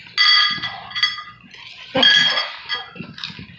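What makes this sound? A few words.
plate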